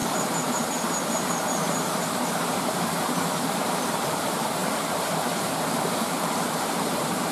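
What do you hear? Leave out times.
A stream rushing steadily, with a white-throated dipper singing over it.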